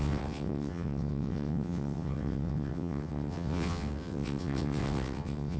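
Victorian cliff funicular car rumbling steadily as it climbs its rails, with a few louder knocks about half a second, three and a half and four and a half seconds in.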